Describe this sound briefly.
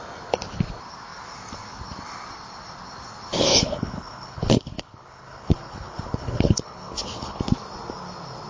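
A steady, high insect chorus of the night.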